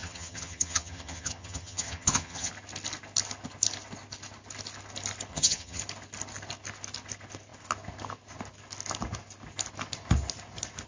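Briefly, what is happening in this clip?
Siberian husky gnawing a hard chew treat: a steady run of irregular clicks and crunches from her teeth.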